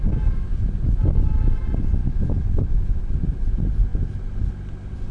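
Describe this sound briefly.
Strong wind buffeting the microphone.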